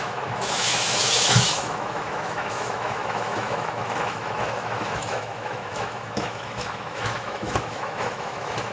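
Leeks, carrots and potatoes cooking in a steaming steel pot, giving off a steady hiss, with a louder hiss for about a second near the start. Faint clicks of a wooden spoon stirring in the pot follow.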